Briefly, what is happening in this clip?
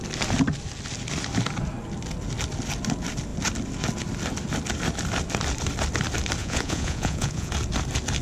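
Plastic courier mailer bag being handled, cut open with scissors and unwrapped. A steady crinkling and rustling of plastic with many small crackles.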